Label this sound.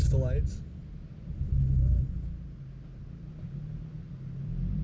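car engine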